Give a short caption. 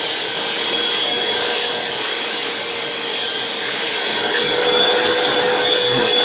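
Vacuum cleaner running steadily with a whine over a hiss, its hose wand being bitten and mouthed by a pug at the nozzle.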